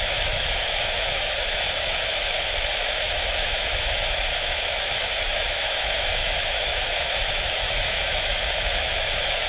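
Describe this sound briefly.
Steady hiss of static from an airband radio receiver between air traffic control transmissions, with a few low rumbles underneath.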